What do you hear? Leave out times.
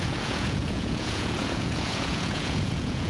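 T-28 Trojan's radial engine running on the ground, heavily mixed with gusting wind noise on the microphone.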